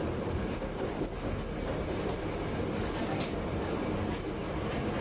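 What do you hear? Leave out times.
Kosaka Railway diesel railcar running along the line, heard from the driver's cab: a steady engine and running noise, with the wheels clicking over rail joints now and then.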